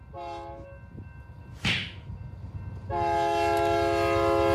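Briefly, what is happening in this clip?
Freight locomotive's multi-chime air horn sounding a long, a short and a long blast. This is the closing pattern of a grade-crossing signal. The last blast is the loudest as the train draws close.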